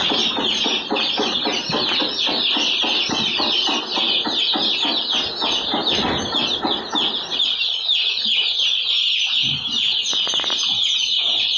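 A dense, continuous chorus of high peeping from hundreds of young chicks. A rapid patter of ticks runs underneath for roughly the first half.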